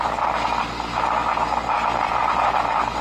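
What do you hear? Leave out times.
Super Typhoon Yutu's winds blowing in rising and falling gusts.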